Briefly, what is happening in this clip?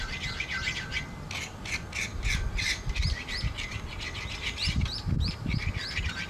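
Rust being rubbed off a swing set's steel pipe frame by hand with an abrasive.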